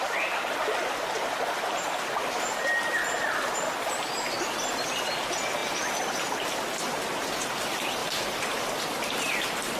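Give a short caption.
A steady rushing hiss like rain or running water.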